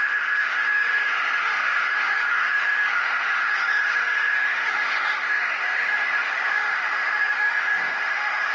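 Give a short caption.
Model train running on a layout: a steady hiss with a constant high whine.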